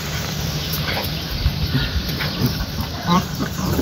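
Small dogs whining faintly in a few short, scattered whimpers as they sniff and greet each other.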